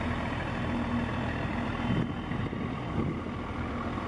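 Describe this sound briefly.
A small fishing boat's engine runs steadily as it passes close by, over a constant rush of background noise.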